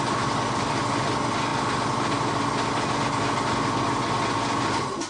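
Air compressor running steadily, a constant high tone over its motor noise, then stopping about five seconds in.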